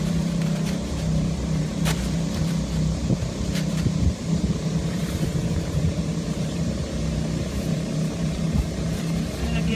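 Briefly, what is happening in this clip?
A steady low motor drone runs throughout, with a few sharp clicks and rustles as the tent panel's fabric, straps and hooks are handled.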